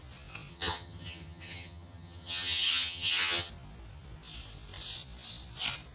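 Sheet of paper handled and crinkled between the hands: quiet rustling in short bursts with a few sharp crackles, loudest a little after the middle.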